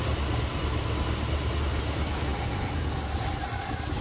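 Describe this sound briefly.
Oldsmobile 307 V8 in a 1988 Cadillac Brougham, with a Quadrajet carburettor, running at a steady idle while Sea Foam cleaner is drawn into the engine.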